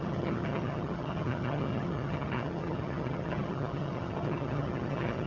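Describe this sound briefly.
Bosch Exxcel condenser tumble dryer running a drying cycle with a load of towels: a steady motor hum and drum rumble.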